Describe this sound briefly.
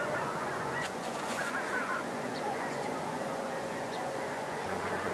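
A large flock of snow geese calling: a dense, unbroken chorus of many overlapping honks.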